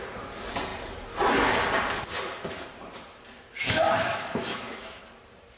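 Two sharp hits from a staged fight, one about a second in and a louder one about three and a half seconds in, each echoing briefly off the concrete car park.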